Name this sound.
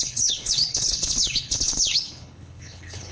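prinia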